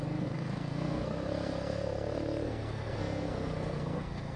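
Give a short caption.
Yamaha motorcycle engine running under load while climbing a dirt track, its note rising and falling as the throttle changes.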